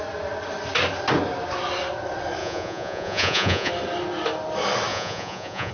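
Hard knocks and clacks from work on a shower enclosure's sliding door and aluminium frame. There are two loud knocks about a second in, a short cluster of clacks a couple of seconds later, and a few light clicks near the end.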